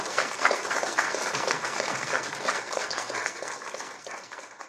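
Audience applauding, the clapping gradually fading toward the end.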